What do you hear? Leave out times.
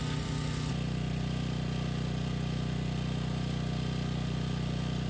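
Small gasoline engine of a pressure washer catching on a pull of the recoil starter and running steadily at a constant speed.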